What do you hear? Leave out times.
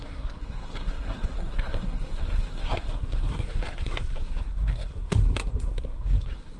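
Wind rumbling and buffeting on the microphone outdoors.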